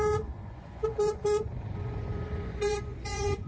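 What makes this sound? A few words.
truck horn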